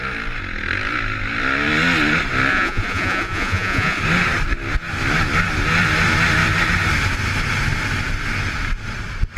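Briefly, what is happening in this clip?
Motocross bike engine at full throttle, heard from the rider's helmet: it climbs in pitch over and over as it is wound out through the gears and drops off briefly when the throttle is closed.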